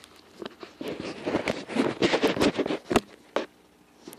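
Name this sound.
dogs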